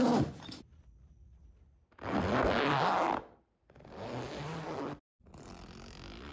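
Zippers on a fabric bag and a puffer jacket being zipped in four separate strokes. The first is short and loud, the second longer and loud, and the last two are quieter and slower, each lasting a second or more.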